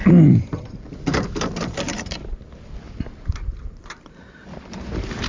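A short, loud voice-like sound falling in pitch, then about a second of rapid clicking and rattling as a baitcasting rod and reel are handled in a plastic kayak, with a few faint ticks after.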